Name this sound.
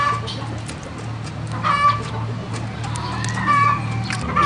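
chicken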